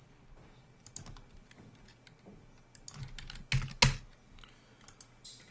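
Computer keyboard typing: scattered keystrokes, with two sharper, louder clicks close together about four seconds in.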